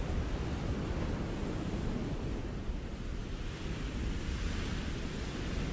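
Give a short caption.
Ocean surf.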